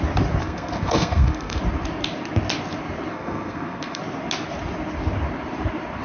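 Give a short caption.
Scattered clicks and taps of hands handling a cardboard gift box and a lipstick tube.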